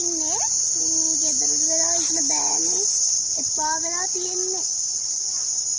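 A steady, high-pitched chorus of chirring insects, with a woman's voice speaking in short phrases over it.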